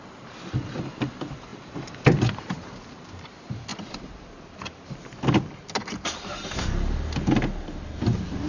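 Camera handling noise: a string of knocks, bumps and rubbing as the camera is moved about and its lens pressed close to a surface, then a low steady rumble from about six and a half seconds in.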